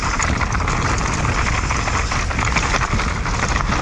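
Mountain bike descending a dry trail of loose stones: tyres crunching over gravel and the bike clattering and rattling with many small knocks, over a steady low rumble of wind buffeting the camera microphone.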